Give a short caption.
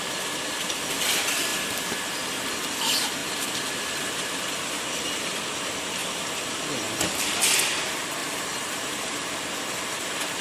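Steady whir of a jumbo-roll tissue shrink-wrapping and heat-shrink machine running, with a few brief crinkles of shrink film now and then as a hand handles a freshly wrapped roll.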